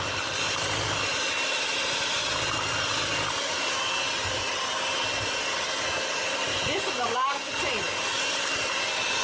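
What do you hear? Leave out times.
Electric hand mixer running steadily, its beaters working boiled sweet potatoes into pie filling in a metal bowl.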